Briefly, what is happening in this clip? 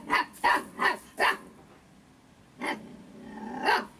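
Eight-week-old Siberian husky puppy barking in play.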